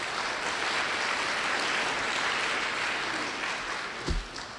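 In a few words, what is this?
applause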